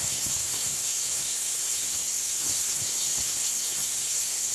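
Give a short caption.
Stovetop pressure cooker on a gas burner letting off its whistle.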